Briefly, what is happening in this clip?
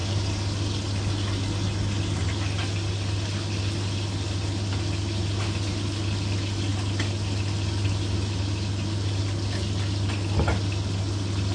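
Pre-boiled pork loin chops frying in oil in a wok: a steady sizzling hiss over a low steady hum.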